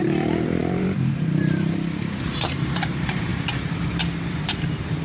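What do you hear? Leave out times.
Metal spatula clanking and scraping against a steel wok in sharp knocks as food is stir-fried, over a steady low engine hum.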